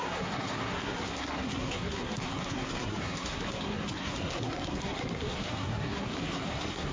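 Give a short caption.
Steady wind rush on the microphone of a camera carried on a moving bicycle, with rolling road noise underneath.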